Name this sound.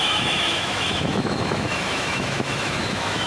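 flooded street traffic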